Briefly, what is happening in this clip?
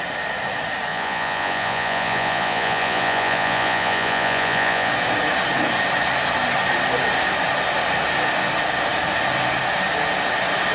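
Hair dryer blowing steadily, a loud rush with a faint high whine.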